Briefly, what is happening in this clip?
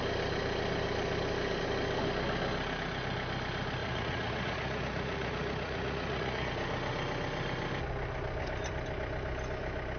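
A John Deere 4044 compact tractor's diesel engine runs steadily.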